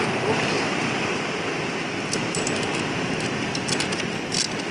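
Knife blade clicking and scraping against rock as a cluster of gooseneck barnacles is pried loose: a few sharp clicks in the second half, the loudest near the end, over a steady hiss of surf.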